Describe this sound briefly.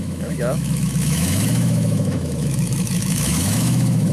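Off-road rock crawler's engine working hard up a steep climb.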